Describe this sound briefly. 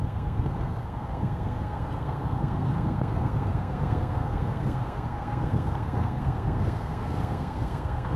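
Steady low rumble of a vehicle in motion, with a faint steady hum over it.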